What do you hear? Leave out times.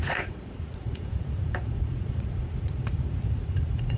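Light, scattered clicks and taps of small plastic squeeze bottles being handled and touched to slime in a glass bowl as coloured drops are dotted on.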